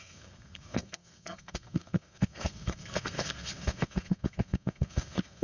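Small snow shovel's blade slapping loose powder snow again and again to pack it down, short sharp knocks that come sparsely at first and then about four a second.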